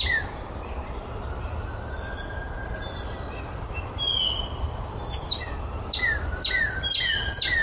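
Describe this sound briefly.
Small birds chirping.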